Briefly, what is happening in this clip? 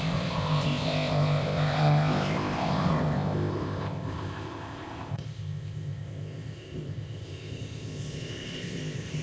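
Off-road 4x4's engine revving hard under load, its pitch rising and falling.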